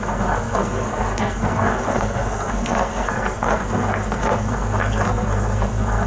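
A hand swishing dried apricots around in a glass bowl of water to wash them: soft, irregular splashes and sloshes.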